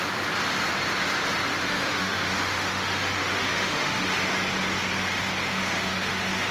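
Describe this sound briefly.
Peanut cleaning line running: motors, fan and vibrating screens make a loud, steady mechanical hum under an even rushing noise.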